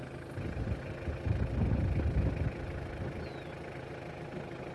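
Compact diesel tractor engine running steadily while the hydraulic lift raises a mid-mount mower deck; the engine sound swells louder for about two seconds starting about half a second in, then settles to a steady level.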